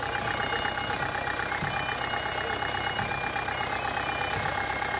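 International McCormick Super BWD-6 diesel tractor engine running steadily as the tractor moves forward towing a hay rick-lifting cage. A steady high tone sounds over the engine throughout.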